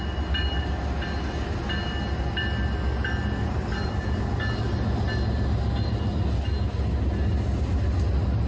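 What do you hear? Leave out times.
Diesel-powered freight train approaching and passing.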